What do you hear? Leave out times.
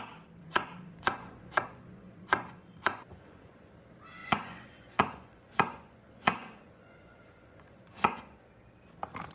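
Knife chopping on a cutting board.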